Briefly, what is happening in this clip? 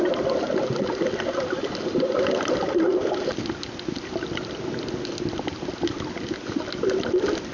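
Muffled underwater water noise picked up by a snorkeler's camera: uneven sloshing and gurgling, with scattered sharp clicks.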